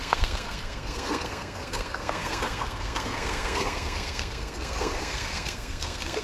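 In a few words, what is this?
wind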